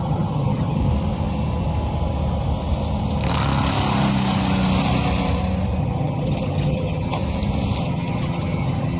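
A vehicle's engine running steadily as it moves slowly along a dirt track. A broader rushing noise swells for about two seconds near the middle.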